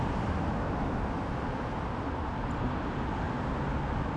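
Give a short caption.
Steady city street traffic noise heard from a moving bicycle: cars and other road vehicles around it, with a dense low rumble throughout.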